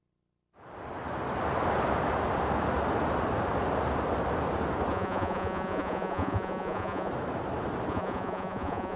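Steady rushing noise of sea surf, fading in about half a second in after a moment of silence.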